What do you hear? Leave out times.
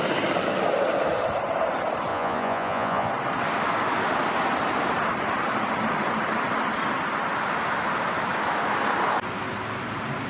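Busy road traffic: a steady rush of passing vehicles and tyre noise.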